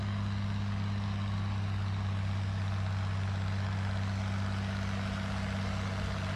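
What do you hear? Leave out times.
Farm tractor engine running hard under load, pulling a weight-transfer sled in a farm-stock tractor pull. Its pitch holds steady as a low, even drone.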